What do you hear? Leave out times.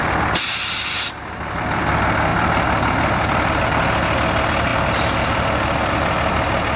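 Ford FT900 truck's 8.3-litre six-cylinder Ford FD-1460 diesel running steadily.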